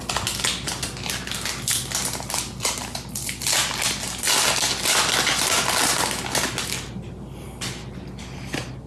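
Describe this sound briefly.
Foil Pokémon booster pack wrapper crinkling and tearing as it is pulled open by hand.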